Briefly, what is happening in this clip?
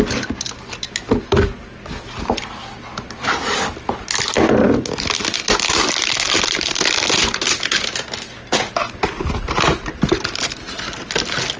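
A trading-card hanger box being torn open and its plastic wrapper pulled off. There are a few sharp clicks and taps.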